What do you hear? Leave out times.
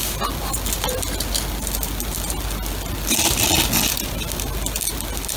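Irregular scrapes, rustles and light clicks of hand work with small metal tools on a cardboard-covered bench, a thin steel needle being worked in epoxy in a small lid.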